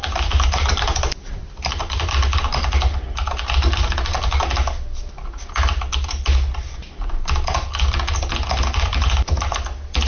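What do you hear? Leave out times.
Typing on a computer keyboard.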